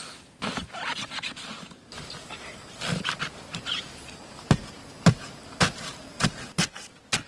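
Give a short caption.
Dry pine needles and grass scraping and rustling as they are handled and pushed into a hollow log.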